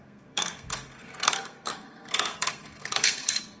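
A glass marble rattling down a plastic marble-run tower and knocking small plastic dominoes that clatter over on a plastic staircase: an irregular run of light clicks and clacks starting about half a second in. Only the first dominoes topple and the chain stops.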